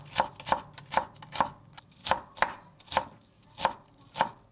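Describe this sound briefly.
Kitchen knife chopping an onion on a wooden cutting board.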